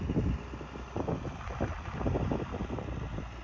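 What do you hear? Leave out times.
Diesel tractor with a front loader running as it drives across the field.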